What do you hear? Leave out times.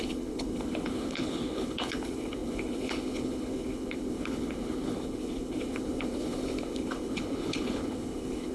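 Foil MRE applesauce pouch being squeezed and worked with a metal utensil, giving scattered faint crinkles and ticks, over a steady low hum.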